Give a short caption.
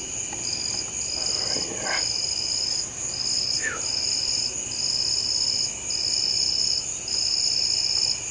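Night insects calling.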